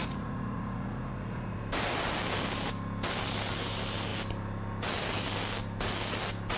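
Paint spray gun hissing in short trigger-pull bursts, about six of them, each up to a second long with brief pauses between. A steady low hum runs underneath.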